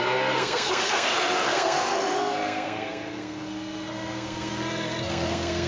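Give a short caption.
An engine accelerating hard, its pitch climbing.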